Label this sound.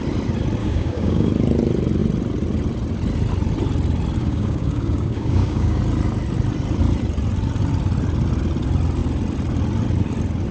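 motorcycle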